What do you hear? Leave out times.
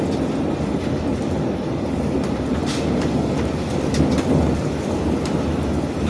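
Thunderstorm.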